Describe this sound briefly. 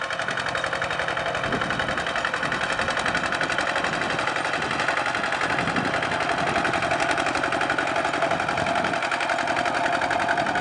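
Kubota RT120 walking tractor's single-cylinder diesel engine running under load while pulling a three-disc plow through wet soil.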